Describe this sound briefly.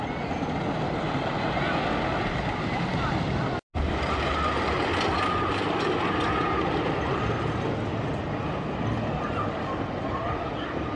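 Swamp Fox wooden roller coaster train running along its track, with people talking in the background.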